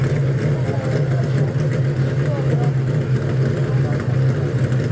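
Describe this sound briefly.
Pagani Zonda R's V12 engine.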